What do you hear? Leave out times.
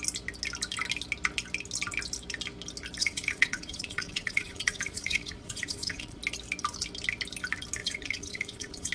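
Water in a turtle tank trickling and dripping continuously, a dense patter of small quick drops, over a steady low hum.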